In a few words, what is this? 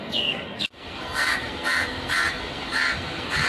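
bird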